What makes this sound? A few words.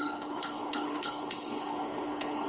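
hammer and anvil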